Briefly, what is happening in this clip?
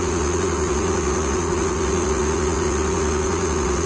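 Fishing boat's engine running steadily at constant speed: a loud, unchanging drone with a strong steady hum.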